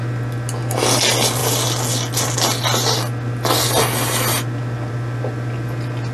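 Noodles being slurped up close, in two noisy stretches, the first longer and uneven, about a second apart, over a steady low hum.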